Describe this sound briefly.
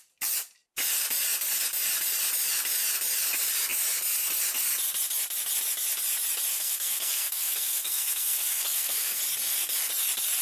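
Aerosol spray paint can hissing: two short spurts.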